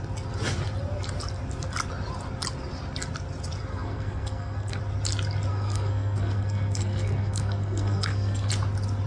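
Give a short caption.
Close-up eating sounds of durian flesh being chewed.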